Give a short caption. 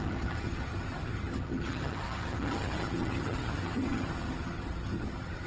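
Off-road vehicle creeping along a rough, muddy trail: a steady low engine-and-drivetrain rumble, with a few short knocks and rattles as it rolls over rocks.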